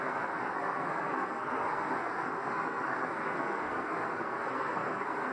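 Steam-powered sawmill machinery running steadily: a constant, loud mechanical rush with a faint steady hum underneath, with no cut being made.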